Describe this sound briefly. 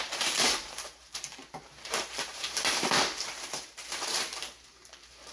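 Packaging being opened and unwrapped by hand: irregular crinkling, crumpling and rustling of wrapping, with small clicks and knocks.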